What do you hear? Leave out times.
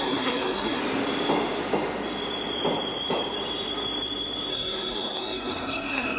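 Passenger train running past close by, with a steady roar, knocks of the wheels over the rail joints and high squealing from the wheels.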